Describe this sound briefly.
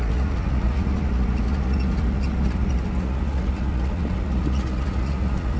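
Engine and road noise inside a moving vehicle's cab: a steady low drone.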